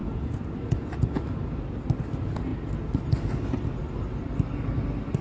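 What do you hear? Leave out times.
Footballs being kicked on a training pitch: about eight irregular sharp thumps over a steady low rumble.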